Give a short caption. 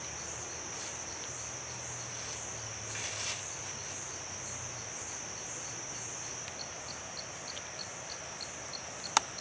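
Steady insect chorus in the forest.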